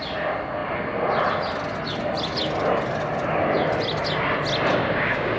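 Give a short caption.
Airplane engine approaching, a steady drone that grows louder, with birds chirping over it.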